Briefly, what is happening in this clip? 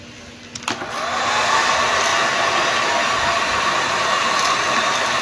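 A hair dryer blowing air over an open watch movement.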